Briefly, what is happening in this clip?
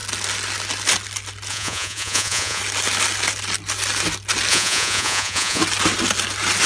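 Wrapping around a packaged hat crinkling and rustling as it is handled and pulled open by hand.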